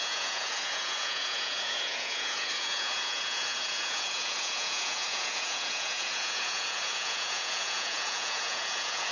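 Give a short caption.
L'ange Max Volume hot air brush running steadily: a rush of blown air with a thin, steady high whine, swelling and dipping a few times as the brush moves through the hair.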